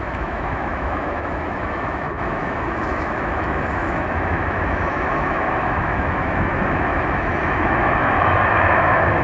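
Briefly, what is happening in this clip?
Jet airliner on its landing approach.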